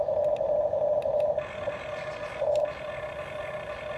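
Electric gear motors of a Huina RC toy excavator whining steadily as the boom and arm move, the tone shifting a couple of times as one motion stops and another starts, with a few light clicks.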